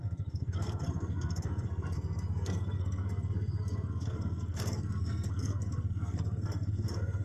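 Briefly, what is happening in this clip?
Motorcycle tricycle's engine running steadily while riding along, with scattered knocks and rattles from the vehicle's body.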